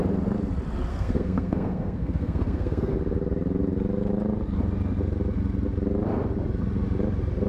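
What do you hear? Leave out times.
Honda CBR300R's single-cylinder engine running on the move, its pitch climbing and dropping several times with throttle and gear changes.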